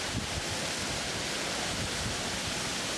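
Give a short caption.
Heavy rain pouring down in a wind-driven thunderstorm, a loud steady hiss.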